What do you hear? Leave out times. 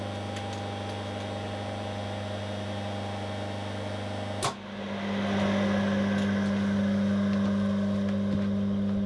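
Steady electrical hum of an old rotary phase converter's transformer and idler motor running on single-phase mains. Three stretches of a high, steady beep from a Fluke two-pole voltage tester come in while its probes are held on the three-phase outputs.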